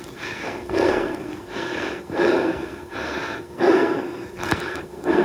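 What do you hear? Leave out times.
A person breathing hard while climbing stairs.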